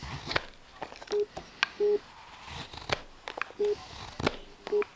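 A carving knife cutting a green-wood spoon blank: a run of sharp, irregular cutting clicks and scrapes, with several short squeaks of one steady pitch.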